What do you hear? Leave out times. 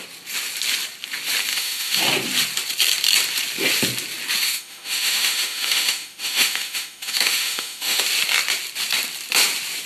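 Packaging being handled: a cardboard box opened and plastic bubble wrap crinkling and rustling as it is pulled off a small boxed item, in many irregular crackles.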